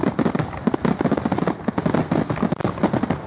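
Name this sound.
fireworks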